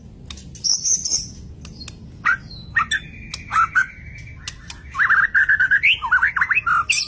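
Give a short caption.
White-rumped shama singing: loud, varied phrases of rapid repeated notes and trills.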